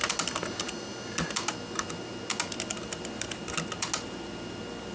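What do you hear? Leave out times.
Computer keyboard being typed on.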